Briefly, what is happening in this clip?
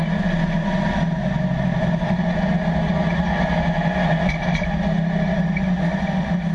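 Chevrolet Camaro race car's LS3 V8 running at a steady engine note, heard from inside the stripped cabin, with road and wind noise.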